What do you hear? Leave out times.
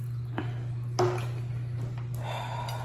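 Boiled crawfish being peeled by hand.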